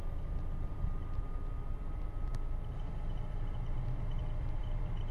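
Cabin noise of a Guimbal Cabri G2 helicopter descending in autorotation with its engine throttled back: a steady low drone from the rotor and drivetrain, with faint steady whining tones above it. One whine fades out about one and a half seconds in.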